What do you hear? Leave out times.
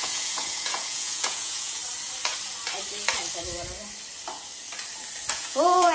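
Chopped vegetables tipped into hot oil in a steel pot, sizzling loudly at once and slowly dying down. A steel spoon clicks and scrapes against the plate and the pot.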